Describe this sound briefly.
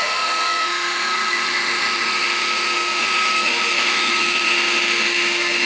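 Shapeoko XXL CNC's DeWalt router spinning a quarter-inch end mill with a steady high whine.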